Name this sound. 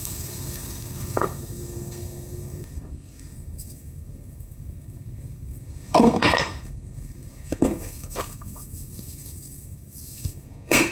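frying pan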